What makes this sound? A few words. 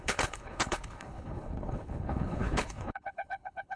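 shotgun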